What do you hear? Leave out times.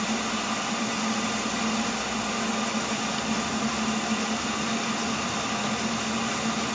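Steady loud hiss of steam escaping from a stationary double Fairlie narrow-gauge steam locomotive. A whistling tone rides on the hiss.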